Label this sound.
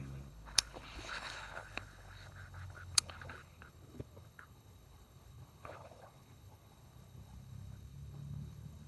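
engine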